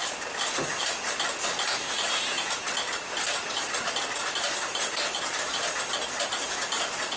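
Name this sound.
clicks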